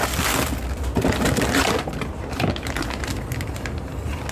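Plastic wrapping crinkling and a cardboard box rustling as a part is unpacked by hand. It is loudest over the first two seconds, then lighter rustles and taps follow.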